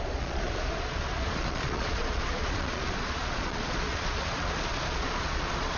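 Steady, loud rush of water and the tube raft sliding down an enclosed water slide tube, heard from on the raft.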